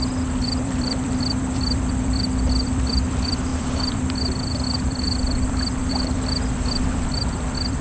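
Crickets chirping in a steady rhythm of about three chirps a second over a continuous high insect drone and a faint low hum, fading out near the end.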